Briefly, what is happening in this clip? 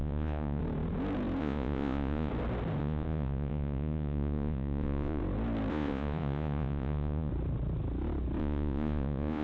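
Motocross bike engine, loud and heard up close from an onboard camera, revving up and falling back again and again as the rider accelerates, shifts and brakes around the dirt track.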